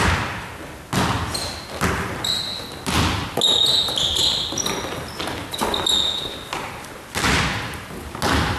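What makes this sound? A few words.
basketball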